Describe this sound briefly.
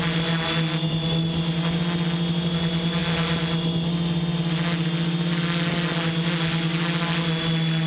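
XAircraft X650 V4 quadcopter's brushless motors and propellers buzzing steadily in flight, heard from the camera mounted on the craft, with a high whine over a low hum whose pitch wavers slightly.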